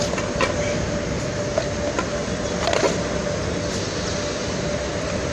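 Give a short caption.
Steady background machine hum with a faint held tone, over which filter cartridges and fittings click and knock against the stainless filter plate as they are handled.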